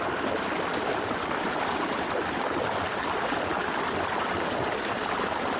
Balian River, Sec., Balian Rd. - Stream
Stream of sound
Sony PCM D50
New Taipei City, Taiwan, July 2012